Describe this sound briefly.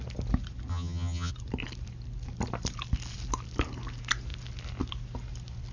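Close-miked eating.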